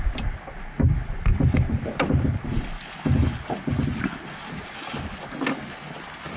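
Scattered sharp knocks and taps on a fishing boat, the loudest about two seconds in. A faint steady high whine comes in about halfway.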